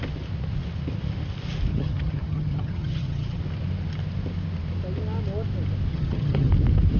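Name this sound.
dirt bike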